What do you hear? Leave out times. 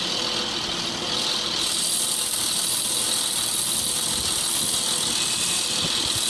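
Diesel multiple unit standing at the platform with its engines idling.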